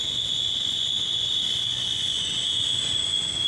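Train wheels squealing: a loud, steady, high-pitched flange squeal over the low rumble of rolling railcars. This is the sign of wheel flanges grinding against the rail on curved track.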